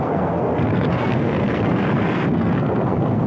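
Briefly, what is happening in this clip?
Loud, steady wind rushing over the microphone of a moving motorbike, mixed with the ride's road and engine noise.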